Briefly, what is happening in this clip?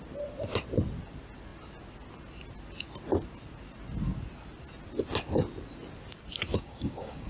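Computer mouse clicking: about a dozen short, sharp clicks at irregular intervals, some in quick pairs, over faint room tone.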